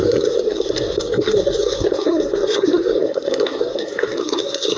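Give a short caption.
Underwater sound of the sea over a pebbly seabed, heard with the microphone submerged: muffled gurgling water with a steady hum, scattered clicks and irregular low thumps.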